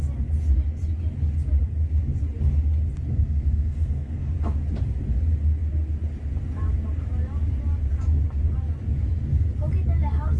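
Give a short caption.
Bernina Express, a metre-gauge electric passenger train, running with a steady low rumble, heard from inside a carriage.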